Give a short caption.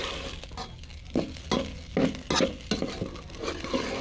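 Fried rice sizzling in a pan while a metal spoon stirs and tosses it, with frequent sharp, irregular clacks of the spoon against the pan over a steady frying hiss.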